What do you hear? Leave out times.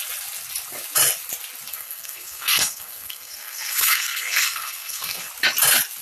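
Coated fish pieces shallow-frying in hot oil in a pan: a steady sizzling hiss broken by about five sharp cracks.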